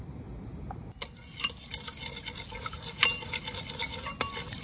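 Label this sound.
spoon stirring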